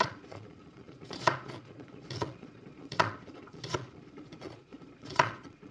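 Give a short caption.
Knife dicing an onion on a wooden cutting board.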